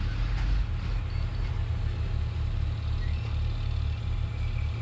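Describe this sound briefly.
Caterpillar mini excavator's diesel engine running steadily with a low drone.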